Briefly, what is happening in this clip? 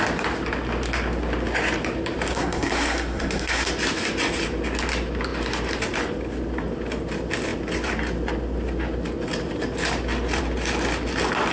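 Cardboard box and crumpled packing paper crinkling and scraping as a cat shifts and settles inside the box: irregular crackles and scratches, some louder, over a low steady hum.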